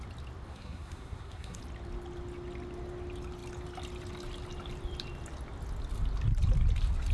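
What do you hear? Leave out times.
Water from a small fountain pump trickling and splashing in a water-filled bowl while hands work at the pump under the water.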